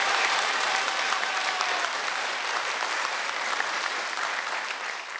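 Audience applauding at the end of a piece. For the first two seconds an ocarina's steady high note is held over the clapping.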